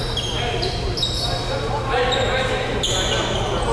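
Basketball shoes squeaking on a hardwood gym floor during a game, many short high squeaks that come and go at different pitches, in a large echoing gym.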